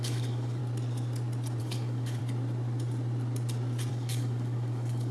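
Small scissors snipping slits into two layers of cardstock petals held together: a series of quick, small snips over a steady low electrical hum.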